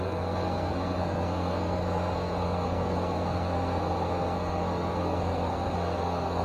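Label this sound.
motorcycle engine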